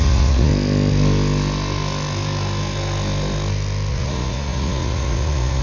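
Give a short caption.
Electric straight-knife cloth cutting machine running with a steady motor hum as it cuts through a stacked lay of denim.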